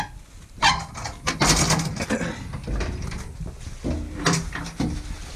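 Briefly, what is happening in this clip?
Irregular clunks and knocks of someone climbing the steps of a Case IH 1070 tractor and opening its cab door, over a low rumble of handling noise on the microphone. The engine is not running.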